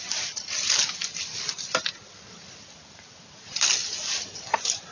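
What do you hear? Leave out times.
A knife cutting guelder rose (viburnum) berry clusters off the bush, with the branches and dry leaves rustling.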